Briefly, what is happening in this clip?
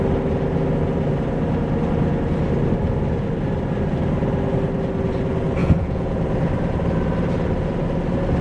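Isuzu 2PG-LV290N3 (Erga) city bus on the move, heard from on board: its diesel engine and drivetrain hum steadily, with the pitch sliding up and down as the bus speeds up and slows.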